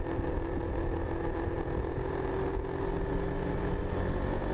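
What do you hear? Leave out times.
Motorcycle engine running at road speed, heard from the rider's seat under steady wind and road noise.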